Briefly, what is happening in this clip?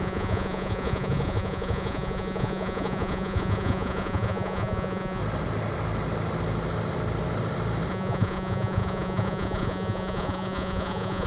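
A tractor's diesel engine runs steadily under load while it drives a wheat thresher, with the thresher's running noise mixed in. The level stays loud and unchanging throughout.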